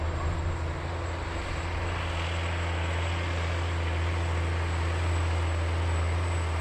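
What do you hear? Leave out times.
Case IH 535 HD Steiger articulated four-wheel-drive tractor's diesel engine running steadily under load as it pulls a vertical tillage tool, a deep even drone.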